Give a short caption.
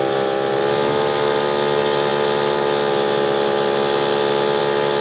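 Motorcycle engine running at steady revs under way, with wind rush.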